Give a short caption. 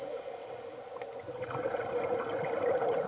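Scuba regulator exhaust bubbles heard underwater.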